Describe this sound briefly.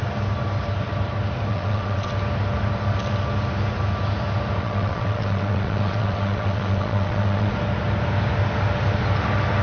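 Diesel locomotives of a loaded coal train, led by an EMD SD70ACe, approaching under power: a steady engine rumble with a held whine, growing steadily louder.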